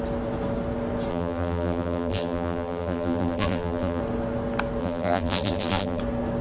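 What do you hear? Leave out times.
Steady mechanical household hum with a few faint clicks and taps.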